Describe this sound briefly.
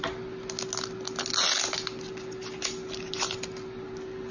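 A foil Pokémon booster pack wrapper crinkling and being opened.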